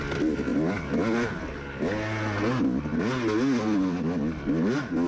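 Dirt bike engine under hard riding, revving up and down several times as the throttle is worked.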